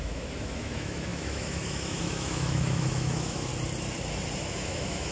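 A motor vehicle going by, its engine noise swelling about halfway through and fading again over a steady low rumble.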